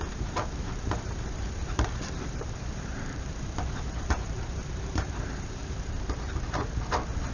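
Pen writing on a paper worksheet lying on a desk: faint, irregular ticks and scratches of the pen tip, over a steady low hum.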